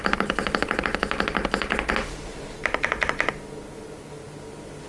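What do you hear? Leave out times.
Typing on a Meletrix Zoom 75 mechanical keyboard with WS Morandi linear switches, New Zealand Manor keycaps, full foam and an internal weight. Rapid keystrokes come in four bursts.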